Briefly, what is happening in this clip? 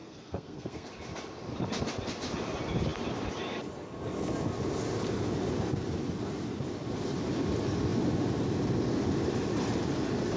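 Train running across a railway bridge, heard from on board.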